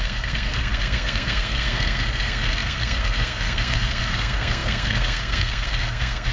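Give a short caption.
Motorcycle riding along a road, heard from the rider's helmet: rushing wind and engine noise with a heavy low rumble.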